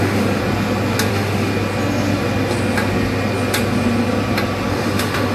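Half a dozen sharp clicks of buttons being pressed on a pure sine wave power inverter's control panel, over a steady low hum from the running solar generator cabinet.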